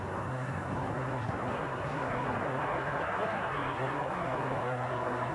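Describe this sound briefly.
Car engine running with a steady low drone under an even rush of road and wind noise, heard from inside the car.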